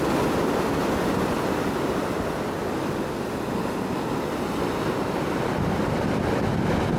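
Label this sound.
ocean waves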